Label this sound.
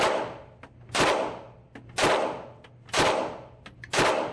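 pistol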